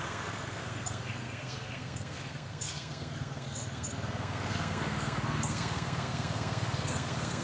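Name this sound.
engine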